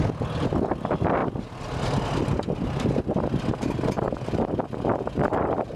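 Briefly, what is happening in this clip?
1954 Farmall Super M-TA tractor's four-cylinder engine running steadily, with an even low exhaust beat.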